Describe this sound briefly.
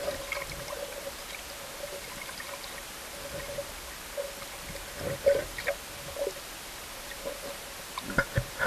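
Muffled underwater sound recorded through a camera's waterproof housing: a faint steady hum with scattered knocks and clicks from the diver's gear.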